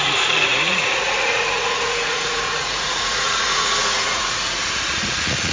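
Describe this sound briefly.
Drive shaft center support bearing noise from a spinning drive shaft: a steady whine made of several tones over the running drivetrain, a bad bearing's noise.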